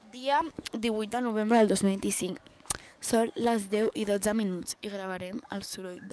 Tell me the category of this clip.
Soundscapes > Urban